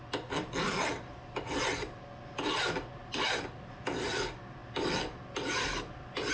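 Flat hand file rasping back and forth across the edges of a metal casting held in a vise, in roughly ten even strokes, a little over one a second. The strokes are deburring, breaking the casting's sharp edges.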